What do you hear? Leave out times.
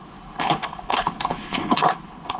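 Hands handling a model locomotive and its packaging.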